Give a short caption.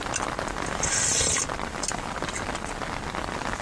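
A metal spoon clinking and scraping against a bowl as it scoops hot milk with chocos cereal.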